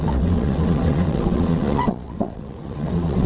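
Streetcar running, heard from the driver's cab: a steady low traction-motor hum with a few light clicks. The hum drops away a little after one and a half seconds in and comes back about a second later.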